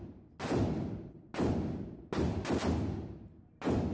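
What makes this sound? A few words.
rifle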